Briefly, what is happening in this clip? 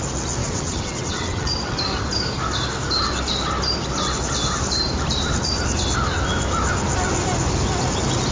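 Crickets and other insects chirping in a steady chorus.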